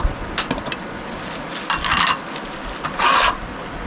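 Sharp clicks of a portable butane camp stove's knob and piezo igniter being turned to light the burner, several in the first two seconds. Near the end comes a brief rustle of a plastic bag.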